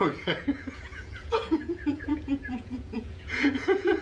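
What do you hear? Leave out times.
Several people laughing and chuckling.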